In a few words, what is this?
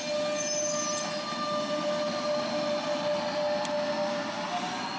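electric train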